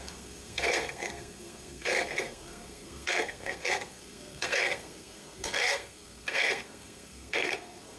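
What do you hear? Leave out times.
Kitchen knife slicing smoked turkey sausage on a glass cutting board.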